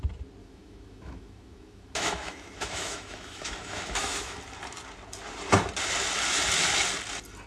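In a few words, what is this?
tissue paper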